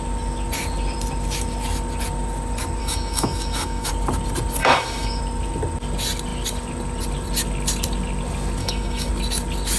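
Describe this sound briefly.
Kitchen knife peeling the skin off a green-skinned vegetable over a plastic cutting board: light repeated scraping and small clicks of the blade.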